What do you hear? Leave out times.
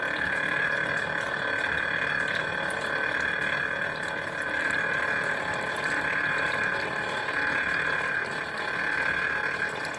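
Coconut oil press machine running steadily, a continuous mechanical whine with a gently swelling tone, as pressed oil runs out of its spout.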